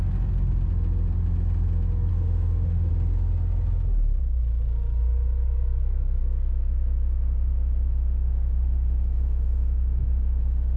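Fishing boat's engine running steadily, heard from inside the wheelhouse; about three and a half seconds in its pitch drops and settles lower as the throttle is eased back to come up on the drifting kayaks.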